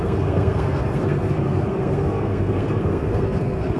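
Cabin noise of a Boeing 747-400 on its landing rollout, heard from a window seat behind the wing: a steady, loud rumble of engines, airflow and wheels, with a constant low hum and a steady higher tone running through it.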